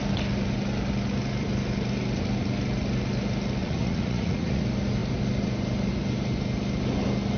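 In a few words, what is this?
golf shot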